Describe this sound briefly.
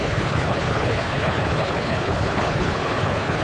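A wide waterfall pouring over broad rock ledges: a steady, even rush of water.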